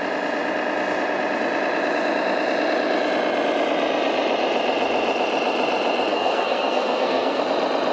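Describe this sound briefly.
Radio-controlled scale model truck running: a steady whir of small motors and gears whose pitch drifts gently up and down.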